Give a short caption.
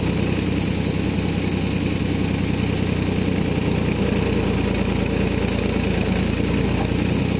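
1981 Ford 555 backhoe's engine running steadily as the boom and ditching bucket dig into garden soil.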